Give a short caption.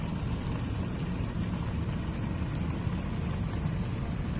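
Water running steadily from a spigot into a pond: a constant low rushing noise.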